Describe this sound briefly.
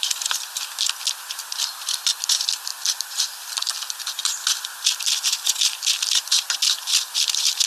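Common starlings pecking at sunflower seeds and husks on a feeder tray: a dense, irregular run of sharp beak taps and clicks with rustling of husks.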